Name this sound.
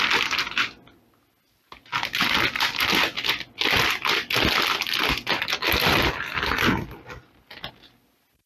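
plastic bag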